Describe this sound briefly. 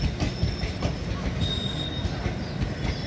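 Passenger coaches of a departing Indian Railways express rolling past. The wheels give a steady low rumble.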